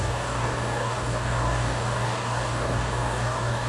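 Steady low hum with an even hiss underneath: the background noise of a meeting room and its recording chain during a pause in talk.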